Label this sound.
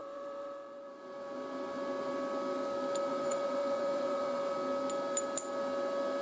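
welding arc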